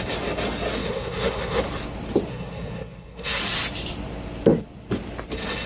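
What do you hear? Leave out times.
Small stiff brush scrubbing a rusty round metal plate from an antique Westinghouse table fan, a steady scratchy rubbing.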